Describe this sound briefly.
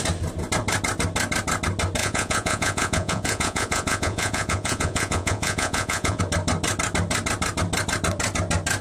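Gardner two-cylinder engine driving the fog horn's air compressor, running steadily with an even, rapid beat.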